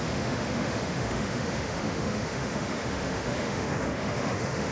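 Muddy floodwater of a swollen river rushing past and under a road bridge, a steady, loud rush of turbulent water. The river is in flood, high enough that it is starting to run over the bridge deck.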